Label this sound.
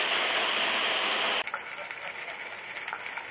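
model train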